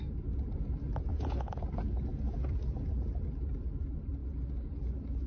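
Steady low rumble of a car on the move, heard from inside the cabin. A short cluster of clicks comes about a second in.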